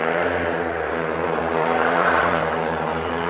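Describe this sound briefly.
Piston-engined propeller aircraft flying past.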